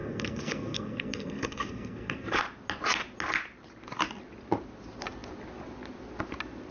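A plastic card scraping nail polish across a metal nail-stamping plate: a cluster of short, sharp scrapes and clicks about one and a half to three and a half seconds in, a couple more soon after, then only faint handling.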